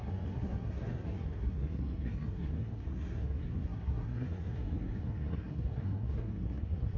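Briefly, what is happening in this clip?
Covered hopper cars of a freight train rolling past at close range: a steady, loud rumble and clatter of steel wheels on the rails.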